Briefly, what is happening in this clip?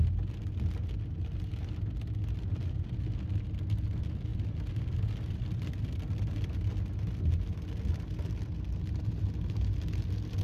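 Heavy rain drumming on a car's windshield and roof, heard from inside the moving car, with a low rumble of engine and road beneath.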